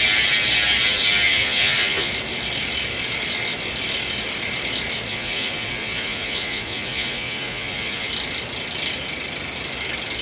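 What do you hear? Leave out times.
DT Swiss 370 rear hub with a 54-tooth star ratchet freewheeling as the wheel coasts down.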